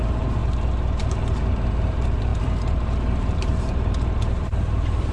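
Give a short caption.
A fishing boat's motor running steadily, a constant low drone with a rushing hiss of water over it.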